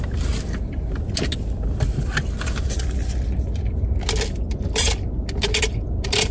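Diet Coke sipped through the lid of a paper coffee cup: several short slurping sips between about three and a half and six seconds in, over a steady low rumble in the car's cabin. A single sharp click comes about a second in.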